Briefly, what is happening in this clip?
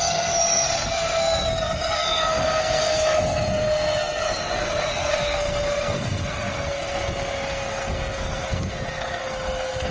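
Fairchild-Hiller FH1100 helicopter's Allison 250 turboshaft running with a steady high whine.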